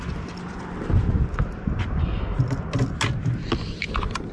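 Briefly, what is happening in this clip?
Handling noise of fishing gear and the camera being moved about on a boat.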